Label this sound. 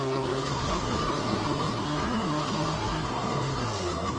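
race car engine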